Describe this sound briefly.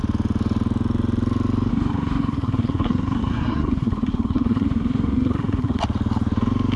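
Motorcycle engine running under way through deep snow.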